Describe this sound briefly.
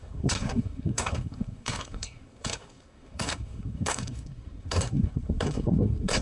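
A metal spade working stony soil: irregular sharp clicks and knocks of the blade and stones striking each other.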